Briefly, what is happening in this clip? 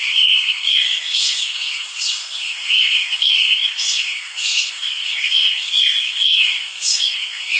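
Birds chirping.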